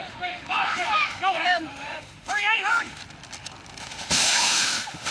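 High-pitched children's voices shouting together in short rising-and-falling calls, then a loud rush of noise about four seconds in as the players break through a paper run-through banner.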